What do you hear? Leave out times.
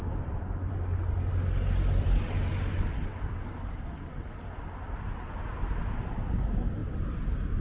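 Road traffic passing along the harbour road, a low rumble that swells and fades a few times, with wind buffeting the microphone.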